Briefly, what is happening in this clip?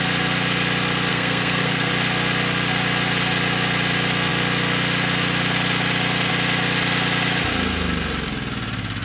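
Briggs & Stratton Storm Responder portable generator engine running steadily on propane through a tri-fuel conversion kit, having fired right up with no choke.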